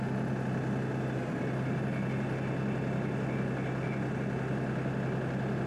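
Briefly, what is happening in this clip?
Compact tractor's diesel engine running at a steady speed, with a low, even hum, while its PTO post hole auger is lowered into the hole it is digging.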